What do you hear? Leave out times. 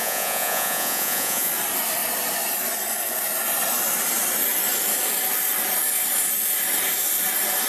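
Flame-spray gas torch hissing steadily as it sprays metal powder onto a worn steel shaft, building up the worn area.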